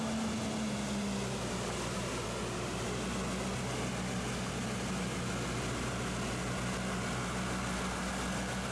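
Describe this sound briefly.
Off-road vehicle engine running steadily.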